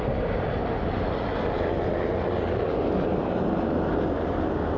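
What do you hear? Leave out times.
Helicopter flying by, its rotor and engine making a steady drone with a low hum.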